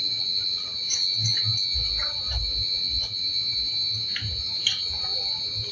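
A steady high-pitched drone, with scattered light clicks and taps as a pakora is picked up and broken by hand over steel bowls.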